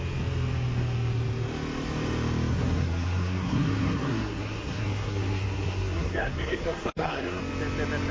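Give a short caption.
Yamaha motorcycle engine running under way.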